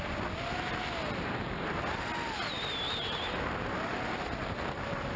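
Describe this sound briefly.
FPV drone's electric motors and propellers whining, the pitch rising and falling as the throttle changes, with wind rushing over the onboard camera's microphone.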